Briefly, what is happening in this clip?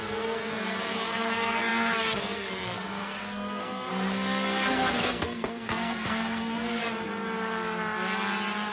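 Dirt-track race car engines running laps on a clay oval, their pitch rising and falling as the cars accelerate out of the turns and lift into them.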